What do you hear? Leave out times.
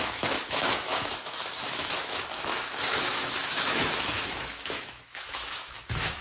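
Plastic wrap crinkling and crackling as hands unwrap a bundle of diamond-painting drill bags.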